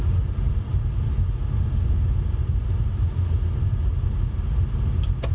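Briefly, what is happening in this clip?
Car driving, with steady low road and engine rumble heard inside the cabin, and a light, regular ticking through the first two-thirds.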